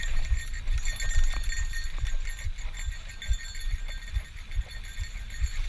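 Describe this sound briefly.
Bicycle riding along a trail: wind rumbling on the action camera's microphone, with irregular bumps and light rattles and clinks from the bike.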